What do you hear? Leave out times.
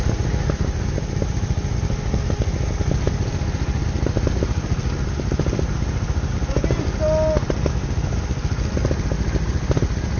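Trials motorcycle engine running steadily at low revs as the bike is ridden slowly over a rocky trail.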